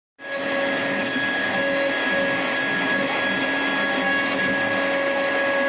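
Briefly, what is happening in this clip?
CNC router spindle on a ShopBot Desktop running steadily, with dust-collection suction, as it cuts a walnut table-leg section turning on a rotary indexing head.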